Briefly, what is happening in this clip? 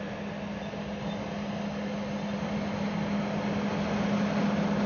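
Croatian Railways passenger train, an electric locomotive hauling coaches, approaching and passing close by. A steady hum swells into a loud rumble and clatter of wheels on the rails.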